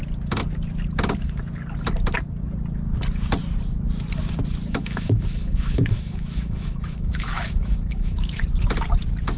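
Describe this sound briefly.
Water lapping and gurgling against the hull of a small wooden outrigger boat over a steady low rumble, with irregular sharp knocks against the wood.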